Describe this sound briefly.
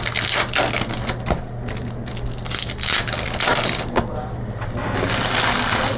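Trading cards and their packaging being handled on a table: an irregular run of sharp clicks and snaps.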